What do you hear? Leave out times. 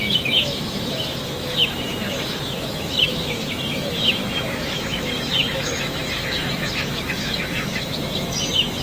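Honeybee buzzing faintly while foraging in a cactus flower, with repeated high chirps throughout that are louder than the buzz.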